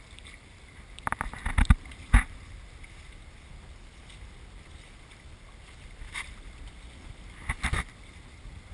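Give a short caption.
Water rushing past the hulls of an F-22R trimaran under sail, with wind on the microphone.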